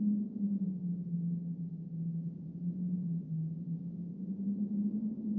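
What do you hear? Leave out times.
Low, dark drone of a horror trailer score.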